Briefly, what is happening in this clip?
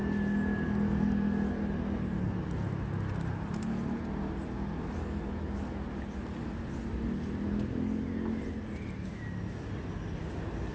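City street traffic: vehicles running by.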